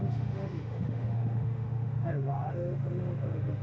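A Honda CB500F's parallel-twin engine runs steadily at low revs as the motorcycle is ridden slowly. Voices talk over it near the start and again in the middle.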